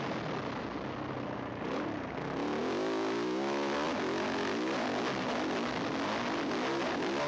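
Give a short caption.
Yamaha YZ450F four-stroke single-cylinder motocross engine heard from the rider's helmet camera, revving hard up and down over and over as it is ridden around a dirt track.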